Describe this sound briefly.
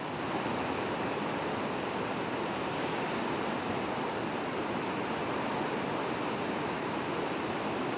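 Breaking surf and fast-running floodwater at a river bar: an even, steady rush.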